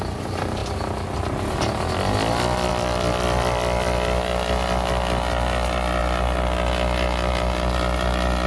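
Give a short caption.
Case IH MX100C tractor's diesel engine running steadily at working revs while driving a PTO snowblower that is throwing snow.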